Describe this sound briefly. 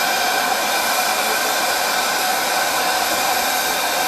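Steam hissing steadily from a small steam tank locomotive at a standstill, with a few steady tones in the hiss.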